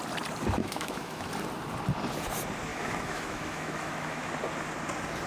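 A hooked largemouth bass splashing at the water's surface as it is landed, with a dull thump under a second in and a sharp knock about two seconds in. Steady wind and water noise follow.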